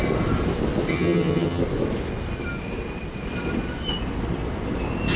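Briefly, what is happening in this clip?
NJ Transit Comet commuter coaches rolling past on the rails with a low rumble and clatter, while the wheels and brakes squeal in thin high tones.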